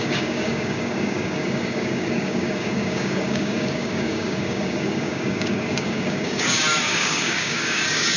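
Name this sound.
forge burner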